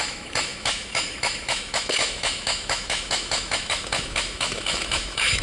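Quick, regular footsteps through leaf litter and undergrowth, about three or four a second, with one sharper crack about two seconds in.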